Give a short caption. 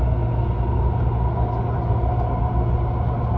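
Cabin running noise of an MTR Airport Express Adtranz-CAF A-Train under way: a steady low rumble of wheels on rail, with a faint steady whine above it.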